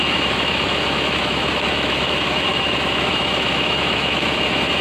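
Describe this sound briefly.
Logging truck's engine running steadily under load as the truck winches itself up a muddy slope on a taut cable.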